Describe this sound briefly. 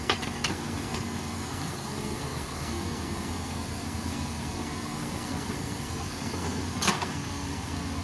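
Backhoe loader's diesel engine running steadily under load as the rear bucket digs.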